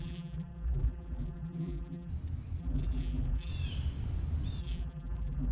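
Four short, high, downward-slurred chirps from a small songbird, one near the start and three close together in the middle, over a steady low rumble.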